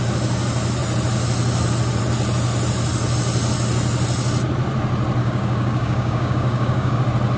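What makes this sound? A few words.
airbrush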